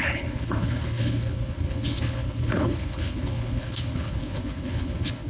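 EKG lead wire clips being unclipped from adhesive electrode tabs: a few faint clicks, with one sharper click a little under three seconds in, over a low steady hum.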